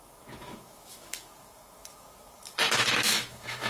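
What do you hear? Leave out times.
Small plastic K'nex pieces being handled, giving scattered light clicks.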